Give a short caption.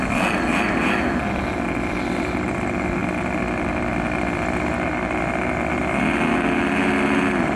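The twin engines of a Hangar 9 B-25 Mitchell model warbird run steadily during a taxi test.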